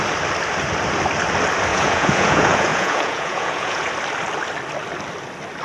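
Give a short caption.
Small waves washing and breaking around shoreline rocks, with wind on the microphone.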